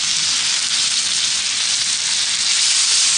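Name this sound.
griddle cooking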